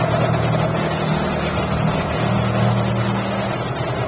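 Engine of a small motorboat running steadily close by, a low even hum.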